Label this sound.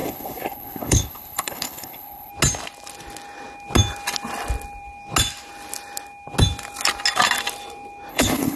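pick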